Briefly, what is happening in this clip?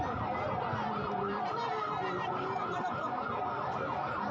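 Fire truck siren sounding continuously in a fast, even warble, with a crowd's voices beneath it.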